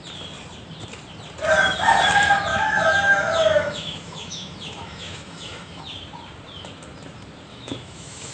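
A rooster crows once, a single long call of a little over two seconds starting about one and a half seconds in. Small birds chirp repeatedly, short high chirps several times a second.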